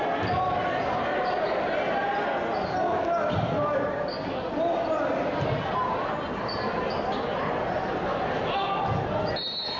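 Basketball game in a gym: a ball dribbling against the hardwood floor under steady crowd chatter, with a short shrill referee's whistle about nine and a half seconds in.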